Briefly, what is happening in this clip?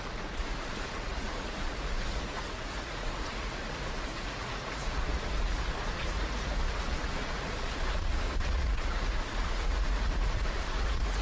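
Steady rain hissing.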